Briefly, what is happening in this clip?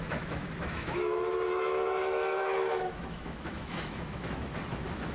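Steam locomotive working hard.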